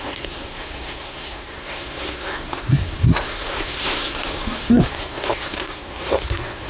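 Tall grass rustling and swishing as a person walks through a meadow, with a spaniel working in the grass close by. About four short, low-pitched animal sounds come from the dog, the loudest a little after halfway.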